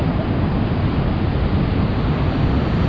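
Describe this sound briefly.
Steady rush of surf breaking on the beach and rocks below, mixed with wind on the microphone.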